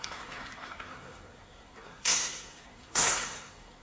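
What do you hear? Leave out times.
Bicycle tyre bead being worked over the wheel rim by hand: faint rubbing and rustling.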